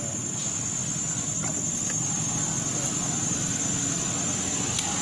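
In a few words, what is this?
engine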